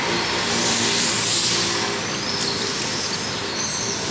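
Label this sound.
water hose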